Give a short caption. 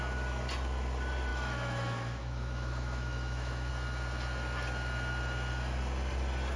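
Kubota BX compact tractor's diesel engine running steadily under load while working a rear snow blade. A high whine rides over the engine and bends in pitch a few times, and the sound dips briefly now and then.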